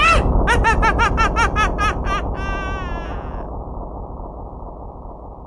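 A high-pitched laugh, a run of quick 'ha's about five a second ending in a short held note, trails away over a steady rumbling whoosh from the wormhole portal. The whole sound fades steadily as it recedes into the portal, and the laugh stops a little past halfway.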